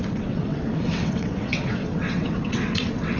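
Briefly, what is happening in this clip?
Eating by hand: fried rice and fried chicken being chewed.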